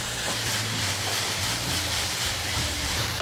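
Banana flower and egg stir-fry sizzling steadily in a nonstick pan while a wooden spatula stirs it, the egg cooking through into crumbly bits. A light click near the end.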